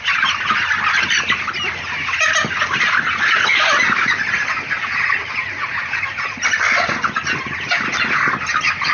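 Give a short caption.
A large, crowded flock of white chickens calling all at once: a steady, dense chatter of clucks and peeps, with a few louder squawks standing out.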